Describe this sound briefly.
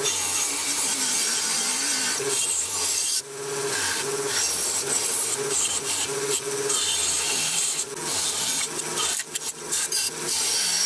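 Bench grinder's wire wheel brush scouring paint and rust off a steel part held against it: a steady, harsh scratching hiss with brief breaks now and then.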